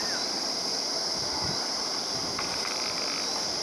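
Steady outdoor background dominated by a constant high-pitched insect drone, with a short whistled chirp at the very start and two faint ticks about two-thirds of the way in.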